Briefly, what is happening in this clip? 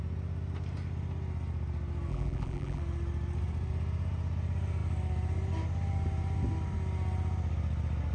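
Toro Wheel Horse 522XI garden tractor's engine running steadily as the tractor is driven down a trailer ramp onto grass.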